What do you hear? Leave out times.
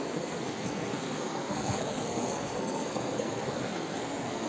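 Fast-flowing river water rushing steadily, a dense even noise with no breaks.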